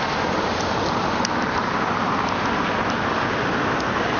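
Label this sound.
traffic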